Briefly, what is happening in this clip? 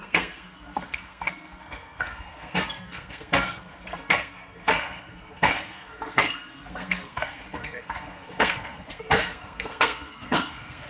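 Passenger train coaches rolling past as the train pulls out, their wheels click-clacking over the rail joints. The clicks come faster and the rumble grows louder as the train gathers speed.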